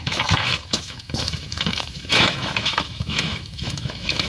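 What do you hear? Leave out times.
Irregular clicks, knocks and rustling, as of objects and gear being handled.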